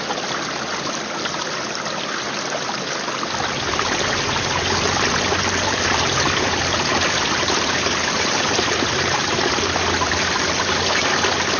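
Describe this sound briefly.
A steady rushing, water-like noise that grows louder in two steps.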